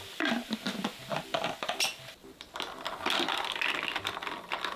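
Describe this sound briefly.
Ice cubes clinking against a tall glass as a long bar spoon is dipped into a fizzy highball and stirred.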